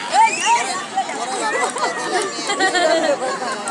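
Several voices chattering over one another, with a loud high-pitched call about half a second in.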